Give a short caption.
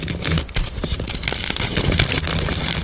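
Blocks of plain white gym chalk (magnesium carbonate) being snapped apart and crumbled between the hands: dense, irregular crunching and crackling with many sharp snaps and powdery crumbling.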